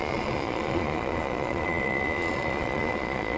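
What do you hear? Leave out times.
Wood lathe running steadily while a turning tool trims the tailstock end of the spinning spatula blank.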